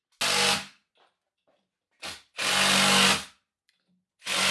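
Handheld power drill or driver run in short bursts: three of about a second each, with a brief blip before the second, its motor whine steady while it runs.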